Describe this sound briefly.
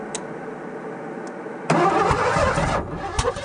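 A 1984 Ford LTD Crown Victoria's V8 cranking on the starter.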